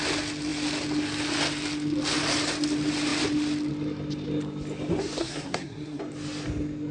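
Clear plastic wrapping crinkling and rustling as an electric roti maker is handled, over a steady low hum.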